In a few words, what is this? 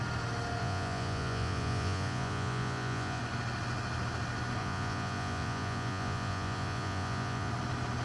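diesel engine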